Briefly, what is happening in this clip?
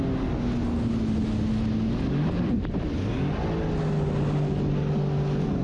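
Sea-Doo jet ski engine running at speed.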